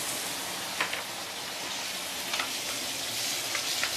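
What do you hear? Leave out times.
Okra and sambal frying in a nonstick pan.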